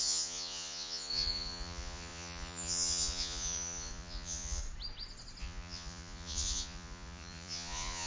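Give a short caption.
Birds calling.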